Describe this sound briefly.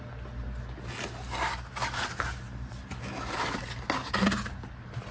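Paper and cardboard bus models being handled: irregular rustling and scraping as the boxes are moved and slid along a cloth, with a few light taps.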